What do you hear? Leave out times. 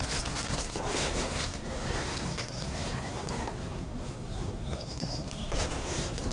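Footsteps and rustling through dry grass, with clothing rubbing close to a chest-mounted camera.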